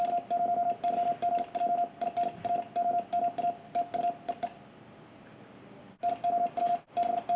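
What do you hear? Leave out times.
Morse code sidetone, a single tone of about 700 Hz keyed rapidly on and off by a Begali Sculpture single-lever paddle at high speed, 40 to 60 words per minute. It comes in four sending runs separated by short pauses, and the speed rises from run to run.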